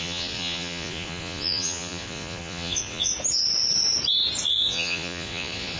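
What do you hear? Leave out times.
Rainforest ambience: birds chirping and calling in scattered bursts over a steady background hiss.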